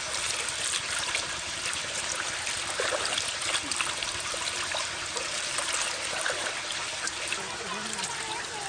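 Water pouring steadily from a plastic-lined outlet in a mud bank into a woven bamboo basket fish trap, splashing down onto the caught fish.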